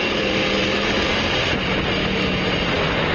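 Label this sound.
race car engine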